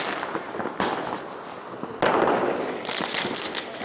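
New Year's Eve fireworks going off. There is a sharp bang about a second in, a louder one about two seconds in and another near the end, each trailing off into echo and crackle.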